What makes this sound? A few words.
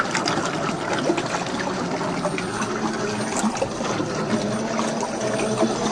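stream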